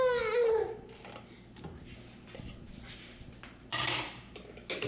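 A young child's high, drawn-out voice, rising then falling, in the first second, then kitchen handling noises. Two short clatters come about four and five seconds in as the enamel pot and a wire-mesh strainer are handled.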